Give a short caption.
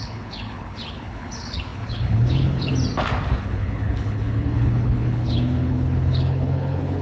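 Outdoor street sound.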